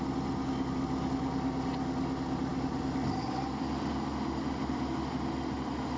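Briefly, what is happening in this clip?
Diesel engines of a Kubota mini tractor stuck in deep mud and a cage-wheel tractor beside it, running steadily.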